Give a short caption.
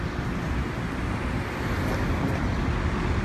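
Road traffic on a city street.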